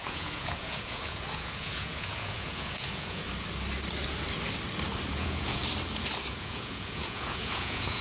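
Cardboard box being torn open and handled, with scattered crackles and scrapes of cardboard and plastic wrapping, over a low steady rumble.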